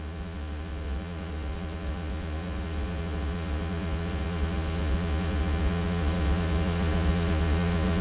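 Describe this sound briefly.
Steady electrical mains hum, a low buzz with a long ladder of overtones, slowly growing louder.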